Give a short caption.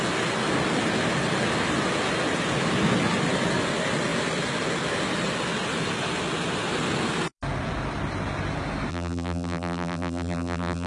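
Heavy rain pouring down on a city street.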